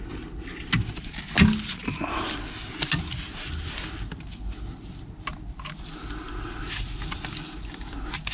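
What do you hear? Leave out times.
Irregular jangling and rattling of small metal objects, with scrapes and a few sharp knocks.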